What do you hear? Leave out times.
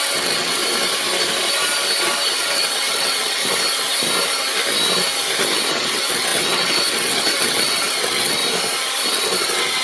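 Electric hand mixer running, its beaters whirring through a thick glaze in a steel bowl.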